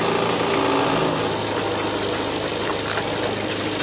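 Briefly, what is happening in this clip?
Small outboard motor on a fishing boat running steadily while under way.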